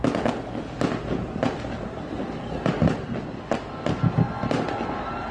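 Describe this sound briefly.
Fireworks display: aerial shells bursting in an irregular series of sharp bangs, some in quick pairs, each trailing off in an echo, over a steady background hubbub.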